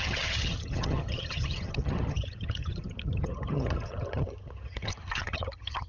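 Water rushing and bubbling around a submerged camera as a person plunges into a deep pool, heard muffled and rumbling, then sharp splashes as the camera reaches the surface in the last couple of seconds.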